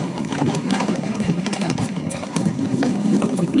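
A car driving over a rough dirt track, heard from inside the cabin: a steady low road rumble with irregular knocks and rattles as the tyres and suspension go over stones and ruts.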